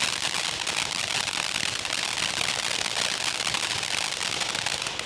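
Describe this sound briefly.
Strobing Fountain ground fountain firework burning: a faint hiss.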